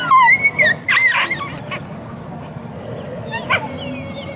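Dogs whining and yelping in short, high-pitched cries that fall or arch in pitch. A cluster comes in the first second and a half, with a few fainter ones about three and a half seconds in.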